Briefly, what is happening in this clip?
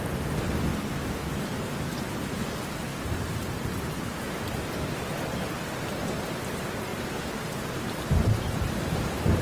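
Steady heavy rain with thunder rumbling low several times.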